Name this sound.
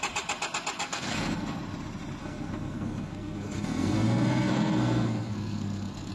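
pickup truck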